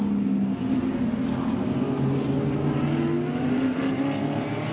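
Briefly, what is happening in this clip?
Muscle-car racing cars driving through a corner one after another, several engines heard at once, each engine's pitch rising and falling as the cars accelerate and pass.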